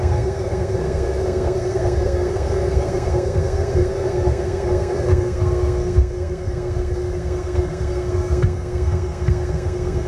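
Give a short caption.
KitchenAid Artisan stand mixer running steadily, its wire whisk beating chunks of cold butter into flour in the stainless steel bowl to make pie crust dough. The motor gives a steady hum with one clear held tone.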